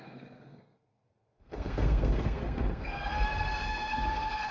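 Train noise rumbles in suddenly after a brief silence. About a second later a train horn sounds one steady, held note for roughly two and a half seconds.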